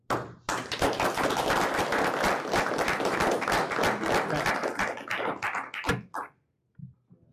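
Audience applauding for about six seconds, dying away near the end.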